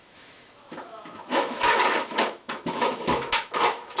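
Clattering knocks and rattles of small household items being handled and moved about, starting about one and a half seconds in after a quiet stretch.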